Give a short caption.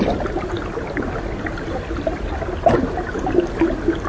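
Shallow creek water trickling and gurgling.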